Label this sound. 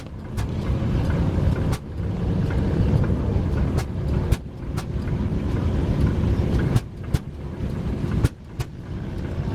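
tractor engine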